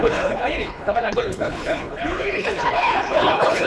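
Many voices shouting and talking over one another: players and onlookers at a football match.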